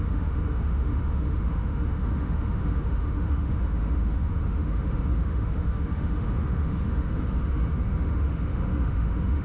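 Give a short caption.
Cab of an electric locomotive hauling a train at speed: a steady low rumble of the running train, with a faint steady whine.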